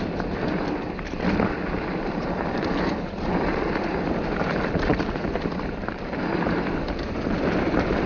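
Mountain bike riding over a dirt trail: a continuous rough rumble of tyres and bike rattle, with scattered sharp knocks and wind buffeting the microphone.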